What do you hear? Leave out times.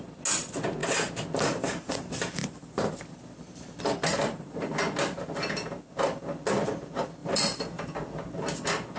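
Irregular metallic clicks, taps and rattles of steel mounting brackets and bolts being handled and fitted against a sheet-metal RF shield enclosure.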